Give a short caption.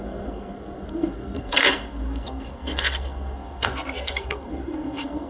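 A compact disc being handled and set on the CD player's spindle: a few sharp plastic clicks and knocks.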